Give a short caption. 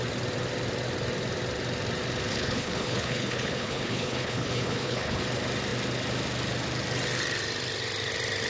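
Used inverter-drive heat pump compressor running on a variable frequency drive with a steady hum and heavy vibration. The compressor had been condemned for excessive vibration, and the owner now suspects it is bad after all.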